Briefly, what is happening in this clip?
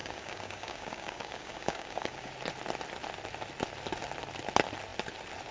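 Heavy rain falling on a tent's fabric.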